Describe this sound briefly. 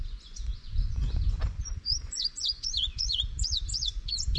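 A songbird singing in the treetops.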